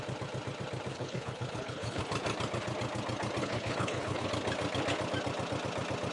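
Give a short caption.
Bulldozer engine running steadily with an even, rapid beat.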